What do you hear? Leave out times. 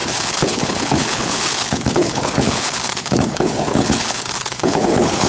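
Starburst firework firing.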